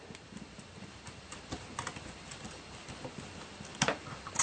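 Light, scattered clicks and taps of a small hand tool working the set screw of a control knob on metal hardware. There is a louder click about three and a half seconds in, then a short scrape and a sharp click at the end.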